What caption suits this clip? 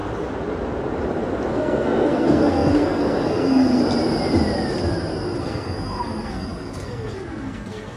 Sound effects > Vehicles
Tram sound
Tram arrival and departure sequences including door chimes and wheel squeal. Wet city acoustics with light rain and passing cars. Recorded at Sammonaukio (17:00-18:00) using iPhone 15 Pro onboard mics. No post-processing applied.
light, iPhone, city, rain, mics, 15, Tram, Pro